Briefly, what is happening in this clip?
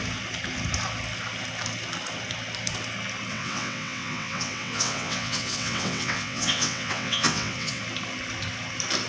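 Chicken vegetable rolls deep-frying in hot oil in a wok over medium heat: a steady sizzle with scattered pops and crackles, and occasional light clicks as metal tongs turn the rolls.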